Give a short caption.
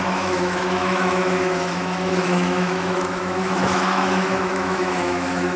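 Kobalt 40-volt 20-inch cordless electric lawn mower: after a few clicks.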